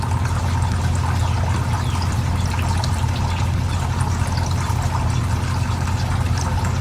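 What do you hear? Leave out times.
Steady trickle of running water with a low hum underneath, unchanging throughout.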